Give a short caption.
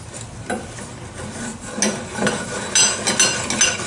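Irregular light metallic clicks and clinks from the metal parts of a 1949 Studebaker truck's column gearshift assembly, clamped in a bench vise, as its threaded end cap is screwed down and the parts are handled.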